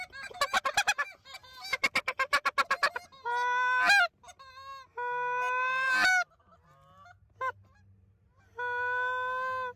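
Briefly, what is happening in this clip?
Goose calls blown at close range by hunters calling to geese overhead.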